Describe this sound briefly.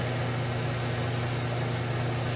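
Steady low hum of a kitchen exhaust fan over a stove where a dosa is cooking in an oiled pan.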